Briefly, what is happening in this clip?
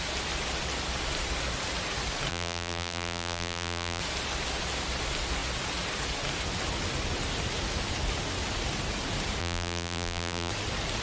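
Steady heavy rain, an even hiss across the whole range.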